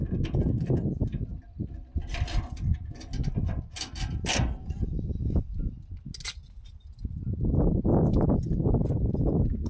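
Metal trailer-hitch hardware being handled: safety chains jangling and clinking against the coupler in scattered bursts, as the trailer is unhitched. Underneath runs a low rumble of wind on the microphone, strongest in the last few seconds.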